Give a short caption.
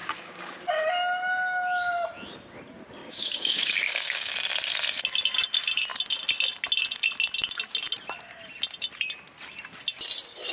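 Fish steaks and hot oil sizzling and crackling in a kadai, with spatula scrapes.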